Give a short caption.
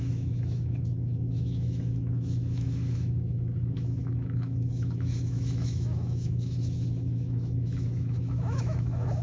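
Steady low hum.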